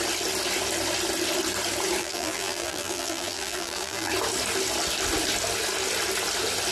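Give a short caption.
Bath taps running steadily, water pouring and splashing into a bathtub. A few soft low bumps come through now and then.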